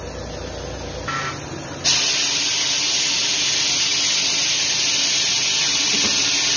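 Compressed air hissing steadily as a truck's air suspension bags are inflated and the suspension rises. The hiss starts suddenly about two seconds in, after a fainter low hum.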